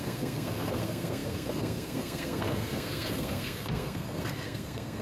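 Steady low hum of a subway station concourse, with small scattered clicks and one sharp knock about three and a half seconds in.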